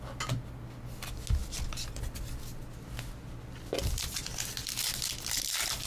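A trading-card pack's wrapper being torn open and crinkled by hand. Faint handling clicks come first, and the crackling tearing starts about halfway through.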